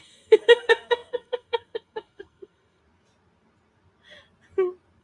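A woman laughing: a run of about a dozen quick laughs that fade away over about two seconds.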